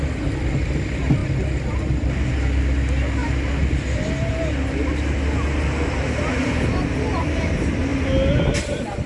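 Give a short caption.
Outdoor city ambience.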